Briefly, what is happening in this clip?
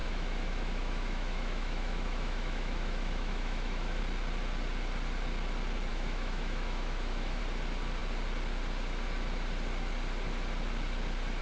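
Rear-mounted Volvo DH12E turbocharged six-cylinder diesel of a Volvo B12BLEA bus idling, heard from inside the passenger cabin as a steady, unchanging drone.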